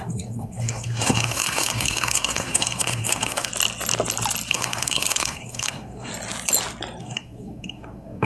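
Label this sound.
fishing reel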